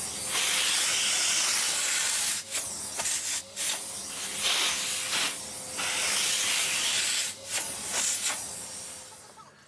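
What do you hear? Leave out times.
Workshop vacuum running, its hose nozzle worked over the surface of a wooden board.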